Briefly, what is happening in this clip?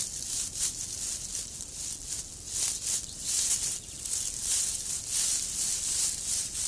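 A group of wild boar moving through dry leaf litter and mud: a busy, irregular patter of hoof-steps and crackling, rustling leaves in quick bursts.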